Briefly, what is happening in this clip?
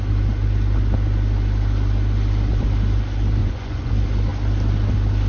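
Water taxi's engine running steadily as the boat travels along the river, with an uneven low rumble that rises and falls.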